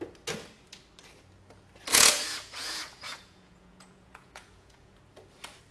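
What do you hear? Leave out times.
Cordless impact wrench hammering bolts loose on a Ford 289 V8 cylinder head.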